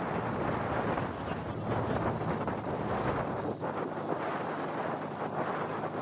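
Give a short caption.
Small open two-seater trials car's engine running under load as it climbs slowly up a grassy slope, partly buried under heavy wind buffeting on the microphone.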